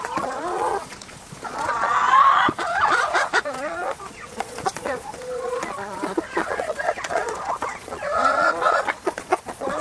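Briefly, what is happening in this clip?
A flock of backyard chickens clucking and calling over one another, several birds at once, with short gaps between the bursts of calls.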